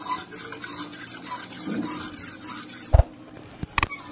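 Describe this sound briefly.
Metal spoon stirring orange juice in a stainless steel bowl, with a steady run of light scrapes and small clinks against the bowl.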